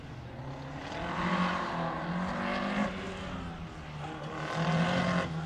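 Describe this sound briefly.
Series 1 Lotus Seven's engine revving up and falling back again and again as it is driven hard round an autocross course.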